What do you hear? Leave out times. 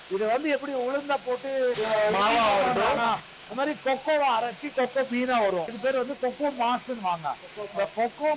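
Continuous speech: a man talking.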